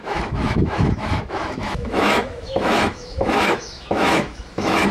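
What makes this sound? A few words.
file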